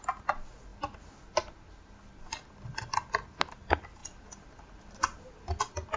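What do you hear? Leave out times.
Computer keyboard typing: irregular keystroke clicks, some in quick runs and some spaced out with short pauses.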